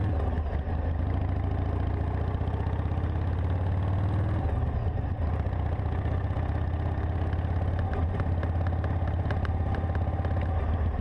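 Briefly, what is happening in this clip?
Harley-Davidson Sportster XL883's air-cooled V-twin engine running under way, steady and loud. Its pitch falls and climbs again several times with the throttle.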